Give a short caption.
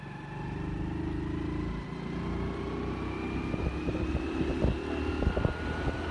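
Motorcycle engine running as the bike is ridden along, its note slowly rising as it picks up speed, with wind buffeting the microphone.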